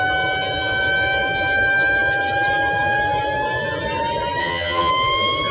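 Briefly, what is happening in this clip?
Homemade gas-turbine jet engine running on a test stand.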